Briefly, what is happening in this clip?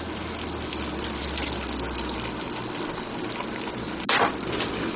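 A utensil clinking and knocking against a metal soup pot while ingredients are added and stirred in: scattered sharp knocks.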